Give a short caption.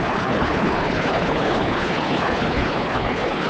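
Whitewater of a class II rapid in spring flood rushing around a canoe running through it.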